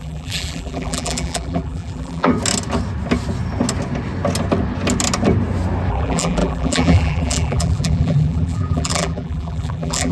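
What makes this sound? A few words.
ratchet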